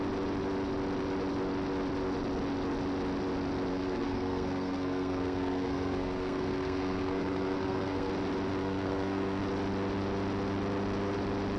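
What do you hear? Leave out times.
Motorcycle engine running at a steady cruising speed, with heavy wind and road noise, loud on the bike-mounted camera's microphone. The engine note holds nearly level.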